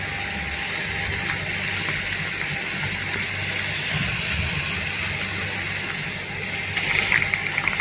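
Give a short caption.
Tomato-and-tamarind curry gravy simmering faintly in an aluminium pan on a gas stove, a low steady bubbling.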